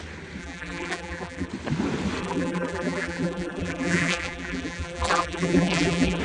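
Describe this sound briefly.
Footsteps crunching on a pebble beach, with a few sharp clicks, over the steady wash of small waves on the shingle.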